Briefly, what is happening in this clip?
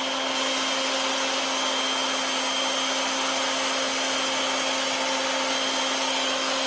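Electric hand mixer running steadily with a constant motor whine, its beaters churning a runny cake batter as milk and oil are mixed in.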